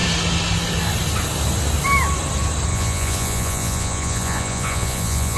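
Grassland ambience: a high insect chorus that pulses on and off every second or so, with a short bird call about one and a half seconds in and again near the end.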